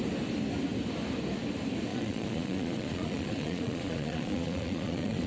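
Tatra KT3UA tram running at speed, heard from inside the passenger car: a steady, even noise of wheels on rails and running gear.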